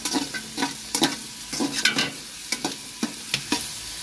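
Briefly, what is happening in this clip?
Sliced onions frying in oil in a metal pot with a steady sizzle.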